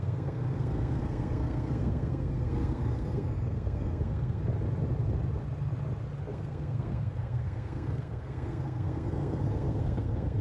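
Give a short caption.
Off-road vehicle engine running at a steady cruise on a gravel road, with a constant low rumble of engine, tyres and wind.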